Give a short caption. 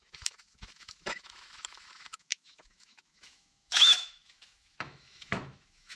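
A power drill run in four short bursts, its whine rising within each run, backing out the bolts that hold the oil pump to the engine block. Scattered clicks and knocks of tool handling come before the runs.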